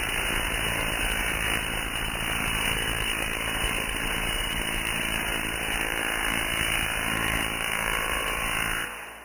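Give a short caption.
Tesla coil firing, its sparks giving a loud, steady, harsh crackling buzz as they arc from the toroid to a grounded strike target.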